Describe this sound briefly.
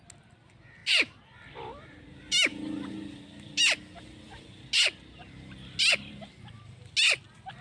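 Grey francolin calling loudly.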